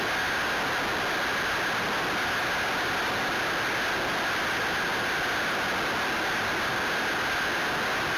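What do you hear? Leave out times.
Kerosene-burning model jet turbine running steadily in flight, heard from on board the plane: a loud, even rush with a steady high whine that holds one pitch throughout.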